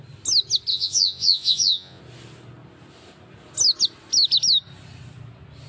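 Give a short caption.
Hume's white-eye (pleci auri) calling.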